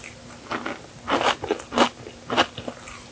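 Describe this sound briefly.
Crunchy chewing of a mouthful of Dubai chocolate cake, the toasted kadaif pastry in its pistachio filling crackling in irregular bites.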